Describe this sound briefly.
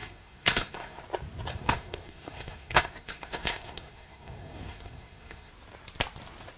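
Clear plastic shrink wrap being torn and peeled off a sealed box of trading cards: faint scattered crackles and rips, about half a dozen standing out.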